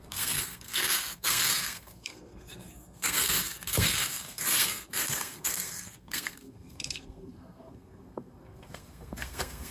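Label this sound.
dry leaves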